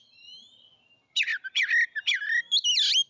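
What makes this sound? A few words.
magpie-robin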